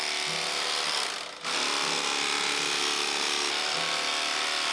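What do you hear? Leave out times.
Mighty Carver, a chainsaw-styled electric carving tool, running with a steady motor buzz.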